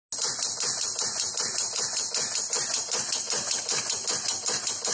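Oil dispensing rig pumping oil through a preset oil meter: a fast, even clicking about four times a second over a steady high hiss, starting suddenly just after the start.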